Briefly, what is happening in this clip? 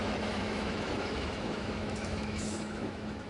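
A train passing close by.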